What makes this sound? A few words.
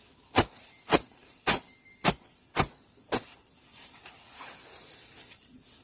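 tool strikes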